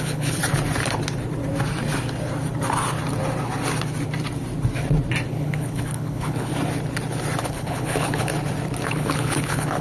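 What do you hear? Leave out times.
Zippers on a waist bag being pulled open and shut, with scattered small clicks and scrapes as the bag is handled.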